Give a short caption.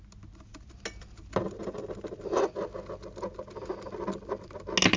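Fibreglass exhaust heat wrap rubbing and rustling as it is wound tightly around a metal motorcycle downpipe by gloved hands, with scattered small clicks and knocks of the pipe.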